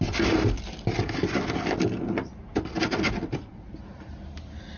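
Small plastic nail-supply bottles and packaging being handled: a quick, irregular run of clicks, taps and rustles that stops after about three and a half seconds.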